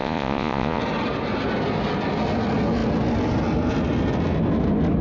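Jet engine noise from a fighter jet flying overhead: a loud, steady rushing sound that builds slightly toward the end.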